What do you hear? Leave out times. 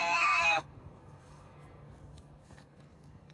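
A domestic cat meowing in two long, drawn-out calls.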